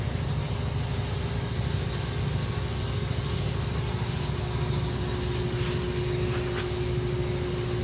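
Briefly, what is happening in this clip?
A 1993 Chevy Silverado's 5.7-litre 350 small-block V8 idling steadily, heard from beneath the truck.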